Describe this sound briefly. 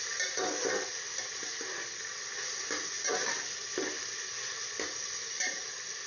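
Chopped vegetables sizzling in oil in an aluminium pressure cooker as a steel spoon stirs them.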